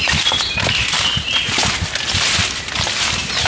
Limeira, Portugal - Walking along "Canada das Chicharras"